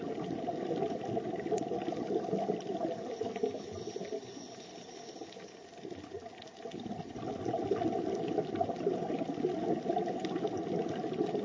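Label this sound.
diver bubbles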